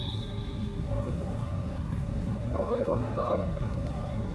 Pollock Theater, Isla Vista, CA, USA - Pollock Theater Lawn
This is a recording from the lawn outside of Pollock Theater while water polo practice and classes are going on.
California, USA, 16 October 2019, 11:20